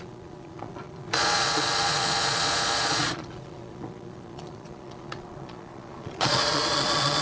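Cordless drill-driver running twice, about two seconds each time, driving the screws of a deadbolt's faceplate into the edge of a wooden door.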